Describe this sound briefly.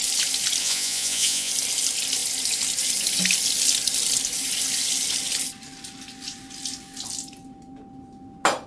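Bathroom sink tap running, the water rushing steadily.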